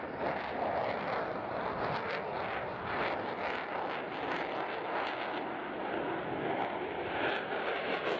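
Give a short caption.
Lockheed Martin F-22 Raptor's twin Pratt & Whitney F119 turbofans running in afterburner in flight: loud, continuous jet noise with a slow swishing sweep that rises and falls as the jet moves across the sky.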